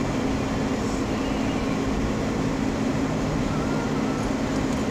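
Vehicle driving slowly over sand, heard from inside the cabin: a steady engine drone with tyre and road noise.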